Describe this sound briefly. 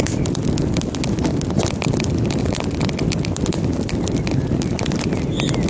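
Wood log fire crackling.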